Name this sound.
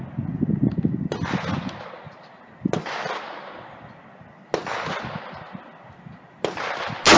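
rifle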